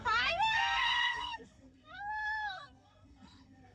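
A person's loud, high-pitched yell that sweeps up and is held for about a second, followed by a shorter rising-and-falling shout about two seconds in.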